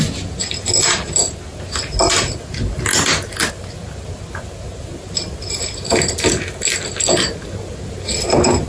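A cat eating dry kibble from a small ceramic dish: quiet, irregular crunches and clinks of kibble against the dish, a few every second or two.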